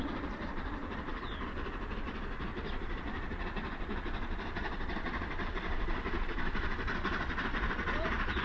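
Southern Railway Merchant Navy class steam locomotive 35018 British India Line approaching from a distance: a steady, far-off rumble of the working engine that grows slightly louder toward the end. A bird chirps briefly.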